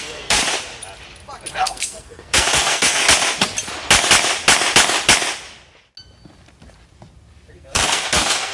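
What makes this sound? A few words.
pistol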